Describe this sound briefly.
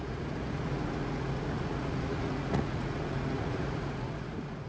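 A car driving slowly up a lane and approaching: its engine hums steadily under the hiss of its tyres on the road.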